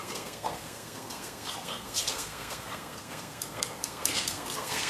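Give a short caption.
Young springer spaniel panting, with scattered sharp clicks and taps throughout.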